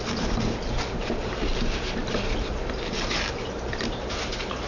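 A paper towel rustling and rubbing over a spinning reel's body, wiping reel cleaner and old grease off where the spool sits. It is a string of soft scrapes and crinkles, with a brighter, harder scrub about three and a half seconds in.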